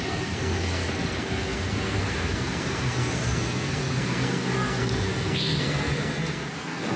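Street traffic: a vehicle engine running with a steady low hum that rises in pitch a little past the middle, as if pulling away or speeding up.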